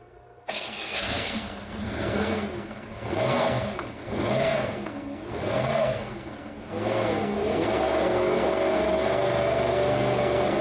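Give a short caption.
Chevrolet small-block V8 crate engine (a ZZ4 350 with a hot cam and Fast Burn heads) running on an engine dynamometer.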